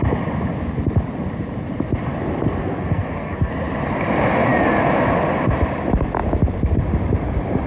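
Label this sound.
waves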